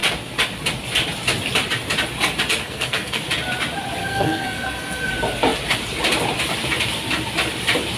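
Birds chirping in quick short calls, about three a second, with one longer steady whistled note about three and a half seconds in.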